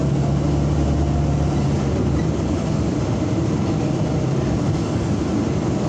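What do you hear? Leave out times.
NABI 45C-LFW transit bus heard from inside while under way: steady engine and road noise throughout.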